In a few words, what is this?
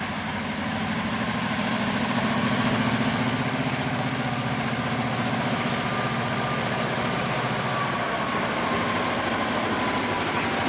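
freight train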